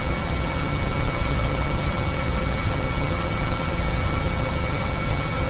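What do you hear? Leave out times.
Binaural-beat track: several steady sine-wave tones, low and high, held unchanging over a constant bed of hiss-like noise.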